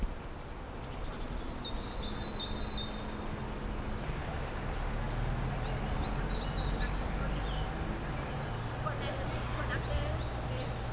Soundscapes > Nature
20250312 Collserola Mallblava People Pleasant
People, Mallblava, Collserola, Pleasant